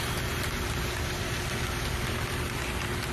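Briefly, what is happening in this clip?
HO-scale model freight train rolling past, its wheels running on the rails with a steady hiss and a faint hum.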